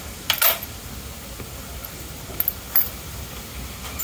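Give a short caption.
Keys jangling and a few sharp clicks as the ignition key of a Royal Enfield Himalayan is handled and turned on, just before starting.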